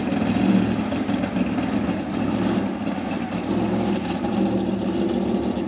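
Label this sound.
race car engine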